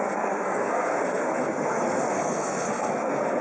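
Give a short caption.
A steam-hauled train of coaches passes close by.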